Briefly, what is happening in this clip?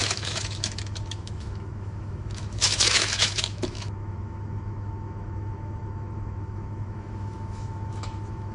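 Roasted potatoes being handled off a parchment-lined baking tray.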